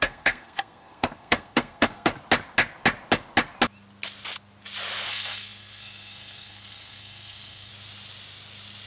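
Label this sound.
hammer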